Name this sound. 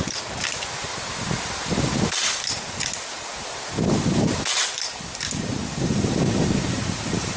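pellet gun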